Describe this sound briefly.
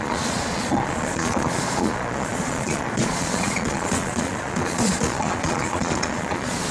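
Boxing gloves punching a duct-tape-wrapped heavy bag with sharp slaps in quick combinations and short pauses between them.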